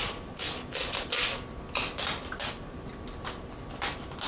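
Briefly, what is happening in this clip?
Kitchen shears cutting along the shell of a cooked king crab leg.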